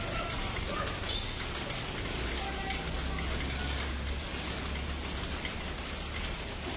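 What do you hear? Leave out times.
Steady rain falling.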